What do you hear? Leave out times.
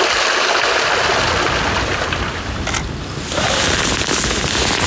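Water trickling and splashing down a rock face onto stone ledges, a steady, even patter.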